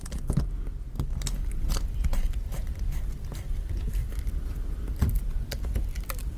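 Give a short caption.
Adhesive strips being peeled and pulled off a smartphone battery: irregular crackling and tearing, with many small sharp clicks.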